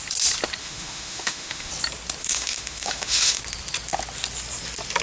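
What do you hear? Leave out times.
Knife work by hand: a few sharp knocks.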